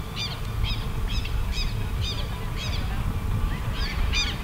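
A bird calling repeatedly in short, sharp, high calls, about two a second for several seconds, then a brief pause and a quicker run of calls near the end, over a steady low rumble.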